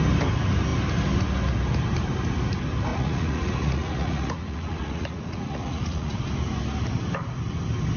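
Gas wok burner burning steadily under a wok of deep oil, with food sizzling as it fries. Metal tongs click lightly against the wok a few times.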